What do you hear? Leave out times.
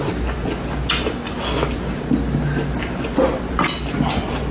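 Close-miked eating sounds: slurping and chewing, with scattered light clicks of a wooden spoon and dishes.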